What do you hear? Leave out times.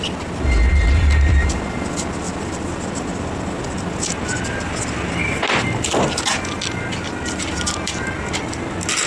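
Bench-work handling sounds: scattered knocks and scrapes of a hand tool working a thin brass strip.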